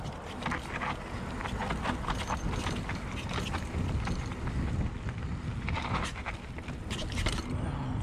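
Mountain bike rolling fast down a dirt trail: wind buffeting the microphone, with frequent clicks and rattles from the bike and its tyres over the rough ground. Near the end a steady low hum comes in as the tyres reach pavement.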